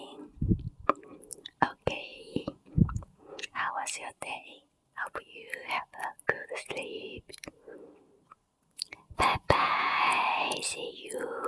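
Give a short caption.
Close-miked whispered speech with wet mouth and chewing sounds between the words.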